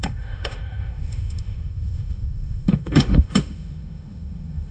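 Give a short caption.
Long needle-nose pliers clicking and tapping against metal and plastic fittings while a rubber hose is wiggled onto a barbed fitting. The clicks are scattered.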